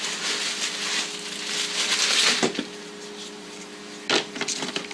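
Rustling of packaging as plastic Seachem bottles are taken out of a shipping box, with a sharp knock about four seconds in and a few lighter clicks after, as bottles are handled and set down.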